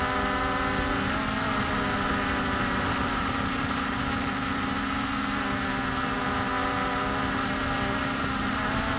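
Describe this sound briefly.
Hubsan X4 H501S quadcopter's brushless motors and propellers whining steadily in flight. Their pitch wavers up and down a little several times as the throttle changes.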